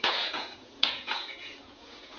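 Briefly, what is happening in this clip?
Irregular short scuffs and slaps from two people sparring on a concrete floor, about six in all.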